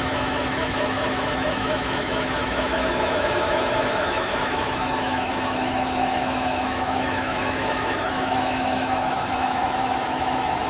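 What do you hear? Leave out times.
Handheld electric hair dryer running steadily, blowing air onto a wet cat's fur, with a steady motor hum under the rush of air.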